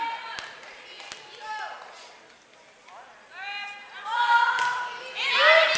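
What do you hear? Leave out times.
Volleyball rally with the ball slapping hands and floor in sharp knocks, and players calling out.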